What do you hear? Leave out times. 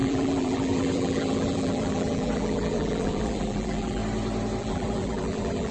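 QD-600SA copper wire granulator recycling line running steadily: its motors, vibrating separator table and conveyor make a constant mechanical drone with several steady hum tones.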